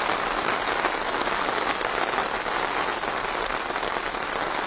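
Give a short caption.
Steady rain falling: a dense, even hiss of countless drops, unchanging throughout.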